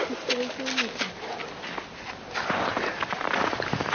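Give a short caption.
Footsteps crunching in snow.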